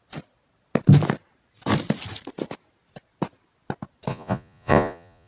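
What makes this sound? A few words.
knocks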